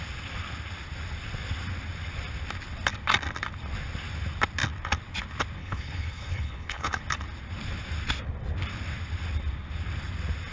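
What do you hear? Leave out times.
Mountain bike descending a dirt downhill trail at speed: steady wind rumble on the microphone over tyre noise on the dirt.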